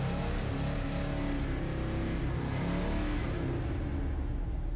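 Ford 460 big-block V8 in a 1950s Dodge M37 military truck being revved while parked, the revs climbing and dropping back a couple of times, heard from inside the cab.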